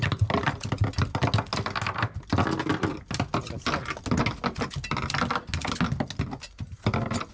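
A freshly landed fish thrashing on a fiberglass boat deck: a rapid, irregular run of slaps and knocks.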